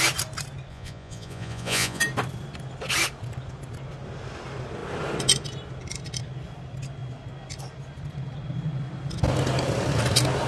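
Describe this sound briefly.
Irregular clicks, knocks and scrapes of metal and plastic parts being handled and fitted by hand onto a partly dismantled Stihl 036 chainsaw, over a steady low hum.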